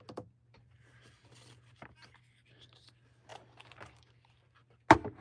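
Manual die-cutting machine working a die and cutting-plate sandwich through its rollers: soft clicks and rustling, then a loud sharp clack a little after four and a half seconds in and another near the end. The sandwich is not thick enough to cut cleanly, so more pressure is needed.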